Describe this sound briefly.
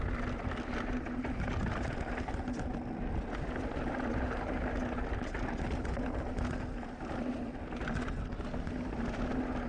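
Mountain bike descending a rough dirt singletrack: tyres running over dirt and rocks with frequent knocks and rattles from the bike over bumps, and a steady low buzz underneath.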